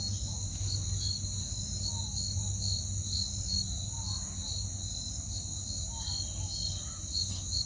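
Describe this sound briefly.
Rural outdoor ambience.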